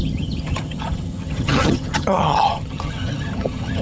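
Steady low rumble on the microphone with one sharp knock about two seconds in, the loudest sound, followed by a short low falling sound.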